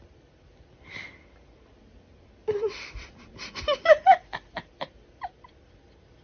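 A woman gives a short cry and breaks into breathy laughter, a run of quick pulses that fade out.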